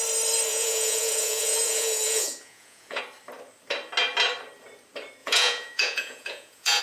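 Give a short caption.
Hydraulic pipe bender with half-inch black pipe in its die: a loud metal squeal rises briefly.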